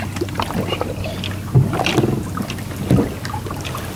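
Water lapping and slapping against the side of a small boat, with three louder slaps spread through the few seconds.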